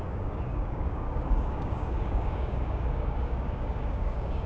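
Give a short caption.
Steady low rumble of wheels rolling over smooth concrete, with wind buffeting the microphone.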